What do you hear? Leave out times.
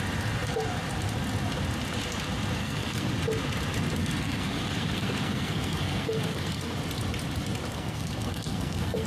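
Steady rain falling during a thunderstorm.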